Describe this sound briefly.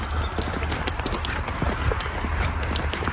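Hooves of a small group of Zwartbles sheep clicking on a tarmac lane as they walk along, in many quick irregular ticks.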